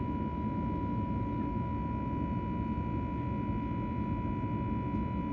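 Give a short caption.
Airbus A320neo's turbofan engines in flight, heard inside the cabin from a window seat over the wing: a steady low rumble with an unchanging high whine of several tones, strongest near 1 kHz.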